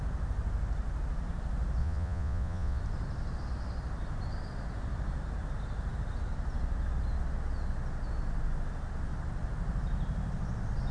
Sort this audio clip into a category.
Soundscapes > Nature